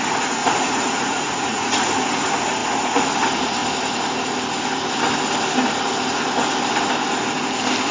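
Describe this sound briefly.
Hydraulic grass silage baler running, its electric motor and hydraulic pump making a steady, dense mechanical noise. A few brief knocks stand out over it.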